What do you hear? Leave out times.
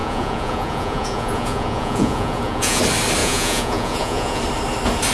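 Onboard a 2014 Mercedes-Benz Citaro 2 LE city bus: the Daimler OM 936 h diesel engine hums steadily.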